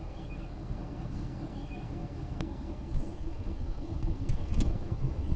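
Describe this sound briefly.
Pickup truck engine idling steadily.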